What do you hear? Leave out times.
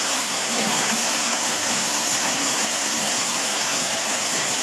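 Stream water spilling over a sandbag weir and cascading down over rocks.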